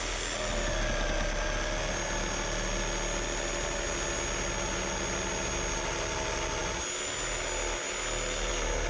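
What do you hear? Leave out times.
Chicago Electric reciprocating saw running and cutting through a wooden board.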